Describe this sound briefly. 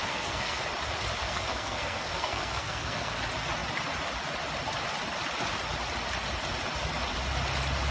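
Light steady rain falling, heard as an even hiss.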